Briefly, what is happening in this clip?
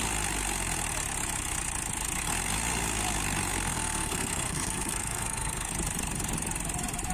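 Diesel engines of a Mahindra Arjun 555 DI tractor and a JCB 3DX backhoe loader running under load while freeing a mud-stuck loaded trolley.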